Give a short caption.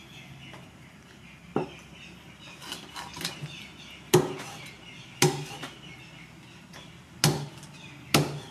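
Cleaver chopping barbecued rats into pieces on a wooden chopping block.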